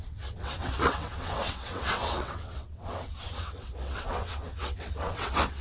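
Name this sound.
sanding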